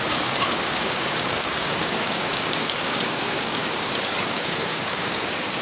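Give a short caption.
Steady rain falling into small tub ponds and onto the plants around them, a dense even hiss of drops splashing on the water surfaces.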